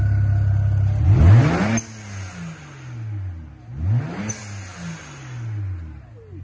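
BMW 335i's N54 twin-turbo straight-six idling, then revved twice, about one and a half seconds in and again about four seconds in. Each time the throttle snaps shut, a short sharp hiss of air vents from the HKS blow-off valve as the revs fall back.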